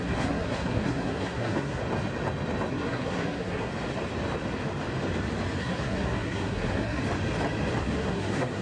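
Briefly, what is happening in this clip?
Mixed freight cars of a long train rolling past at close range, a steady rumble and clatter of steel wheels over the rails, with faint high steady tones running through it.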